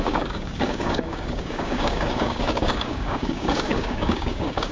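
Niner WFO e9 mountain bike riding fast downhill on a dirt trail: a steady rush of tyre and wind noise with frequent rapid clatters and knocks from the bike over rough ground.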